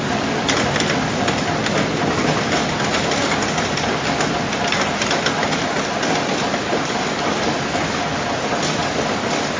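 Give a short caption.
Steady rain falling: an even hiss with many sharp drop ticks scattered through it.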